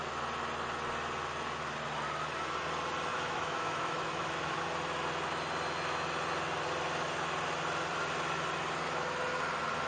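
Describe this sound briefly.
Kubota M5140 tractor's diesel engine running steadily while the tractor drags a box blade of dirt, with a steady high whine alongside.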